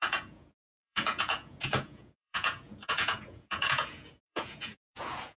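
Typing on a computer keyboard: quick runs of key clicks with short pauses between them, as a search query is typed in.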